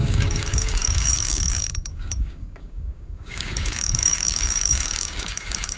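Spinning fishing reel being cranked, its gears whirring with rapid ticking as line is retrieved. The whir stops for about a second and a half near the middle, then starts again.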